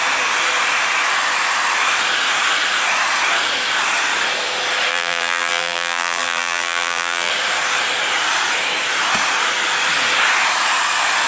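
Corded stick vacuum cleaner running steadily: a constant rush of suction air with a thin high whine from the motor.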